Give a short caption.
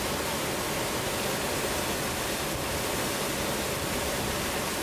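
Waterfall pouring, a steady, even rush of falling water.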